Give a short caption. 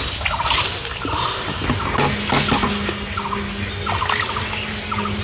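Shallow muddy water splashing and sloshing as a person wades through it and grabs for fish by hand, with scattered sharp splashes.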